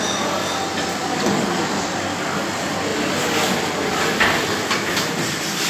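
Kone EcoDisc lift arriving and its automatic stainless-steel sliding doors opening, a steady rolling rumble along the door track. A faint short high tone sounds near the start, and a couple of sharp clicks come in the second half as someone steps into the car.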